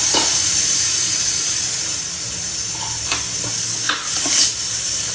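A pot of greens boiling hard in water with a steady hiss, while a metal ladle stirs and clinks against the aluminium pot a few times.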